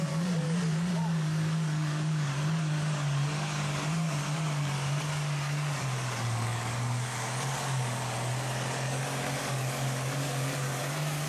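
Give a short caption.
A John Deere super stock pulling tractor's diesel engine running hard under load as it drags a weight-transfer sled down the track.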